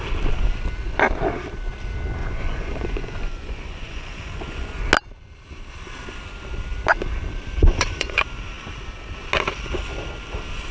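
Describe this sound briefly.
Wind rumbling over a camera microphone during a descent under a reserve parachute, broken by many sharp clicks and knocks as paraglider lines and risers are gathered in by hand and knock against the camera and harness. A faint steady tone that wavers slightly in pitch sounds underneath.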